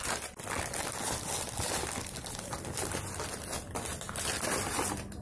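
Plastic shipping package being handled and torn open by hand: continuous crinkling with a couple of louder rips, about one and a half seconds in and near the end.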